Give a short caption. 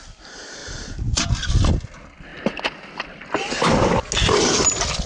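Close handling noise: a cloth sack rustling and being worked by hand, with several sharp knocks.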